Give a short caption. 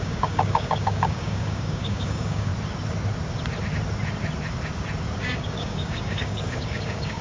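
Wild birds calling at a wetland.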